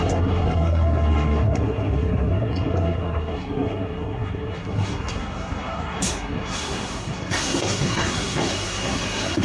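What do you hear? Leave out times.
Lower-deck interior sound of a London bus on the move.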